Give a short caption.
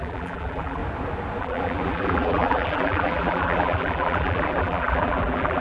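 Boeing 787 jet engines running at high power as the airliner rolls along the runway.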